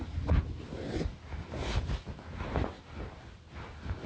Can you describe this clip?
Sound effects > Objects / House appliances
The flapping around of comforter blankets and sheets. Could be used if someone is restlessly trying to sleep at night.
bed, cozy, blanket, rumaging, night, restlessly, muffled, bedtime, sleeping